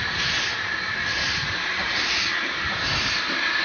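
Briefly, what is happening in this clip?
Andrew Barclay saddle-tank steam locomotive working along the line.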